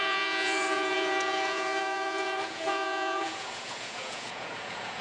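Diesel locomotive horn sounding one long blast, a brief break, then a short second blast about three seconds in. The approaching train's running rumble on the track follows.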